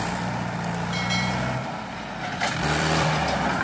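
Mahindra 575 DI tractor's diesel engine running hard under heavy load as it pulls a fully loaded sugarcane trolley, the steady engine note dropping out briefly near the middle before picking up again.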